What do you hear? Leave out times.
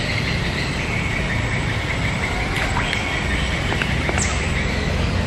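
Steady chorus of insects chirring in an even, high drone, over a low steady rumble, with a few faint clicks.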